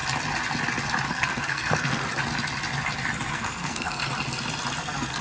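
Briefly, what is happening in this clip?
Water from a stone fountain's spout splashing into its basin.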